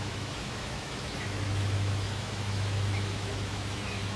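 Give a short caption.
Small birds chirping in quick runs of short, high notes, over a steady outdoor hiss and an on-and-off low hum.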